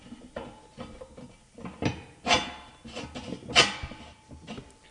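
Steel-on-steel clanks and knocks, each with a short metallic ring, as a long steel pin is worked through a welded steel slew pivot and frame. The loudest come near the middle.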